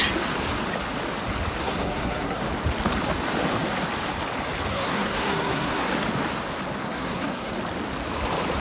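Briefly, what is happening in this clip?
Wind buffeting the microphone over small waves washing against the rocks of the shoreline.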